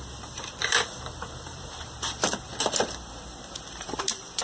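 Light metallic clicks and clinks of small hand tools being handled, as a nut driver is picked up: four or five separate sharp taps spread over the few seconds, over a faint steady low hum.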